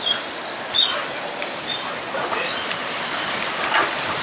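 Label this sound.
birds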